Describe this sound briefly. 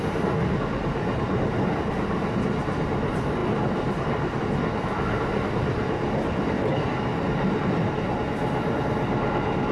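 Shinano Railway electric train running along the line, heard from inside the passenger car.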